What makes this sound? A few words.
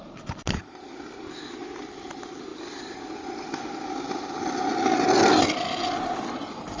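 motor scooter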